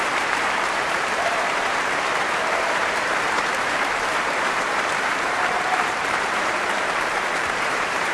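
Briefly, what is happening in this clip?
Concert hall audience applauding steadily, with a few faint voices calling out.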